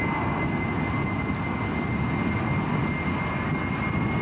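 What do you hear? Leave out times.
Airbus A310-300's twin turbofan engines at takeoff thrust during the takeoff roll: a loud, steady jet rumble.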